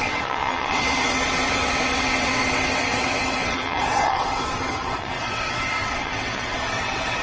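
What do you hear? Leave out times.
Handheld blow dryer running continuously, a rush of air with a steady whine, blowing wet acrylic paint across a canvas to spread the colours into petals. The sound swells and dips a little as the dryer is moved over the painting.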